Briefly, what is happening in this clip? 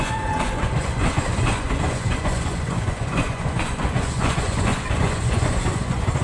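Passenger coaches of an Indian Railways express train rolling past at speed: a steady low rolling noise with wheels clicking over rail joints throughout.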